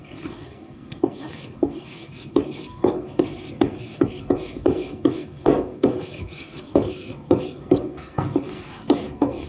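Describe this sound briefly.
Handwriting on a board: soft rubbing strokes.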